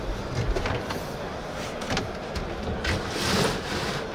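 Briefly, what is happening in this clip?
Steady exhibition-hall crowd hubbub heard from inside a truck cab, with a few light clicks and knocks as an overhead cab storage locker is handled and opened.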